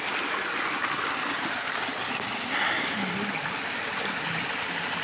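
Irrigation water running over and through a field, a steady rushing flow, with a single sharp click about two and a half seconds in.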